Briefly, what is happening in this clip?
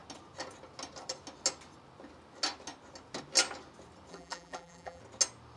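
Irregular small metallic clicks and clinks of bolts being started by hand into the welded-in nuts of a Jeep TJ's grille mounts.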